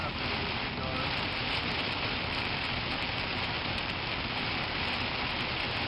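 Heavy rain hitting a car, heard from inside the moving car as a loud, steady, static-like hiss.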